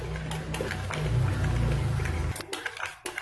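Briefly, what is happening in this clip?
Wire whisk beating eggs and sugar in a plastic bowl, its wires clicking rapidly against the bowl.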